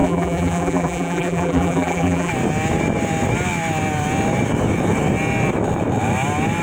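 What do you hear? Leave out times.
Two-stroke chainsaw running at high revs while cutting into a pine trunk, its pitch dipping and rising over and over as the chain loads up in the wood.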